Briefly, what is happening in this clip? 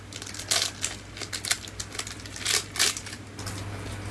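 Thin plastic snack-cake wrapper crinkling and crackling as it is torn and peeled open by hand: several sharp crackles with lighter rustling between.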